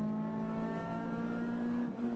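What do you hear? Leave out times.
Tuned Mitsubishi Colt MIVEC's engine, heard from inside the cabin, driven hard on track: the revs climb and fall over and over, with several quick sharp drops and recoveries.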